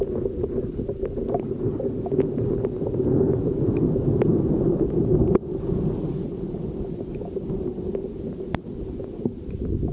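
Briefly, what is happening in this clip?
Thunderstorm: a continuous low rush of wind buffeting the microphone together with heavy rain, with many scattered drop ticks throughout.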